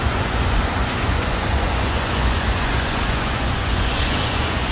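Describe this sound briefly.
Steady low rumble of outdoor city background noise, typical of distant road traffic, with a few faint ticks.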